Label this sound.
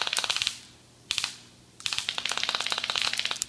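airsoft gun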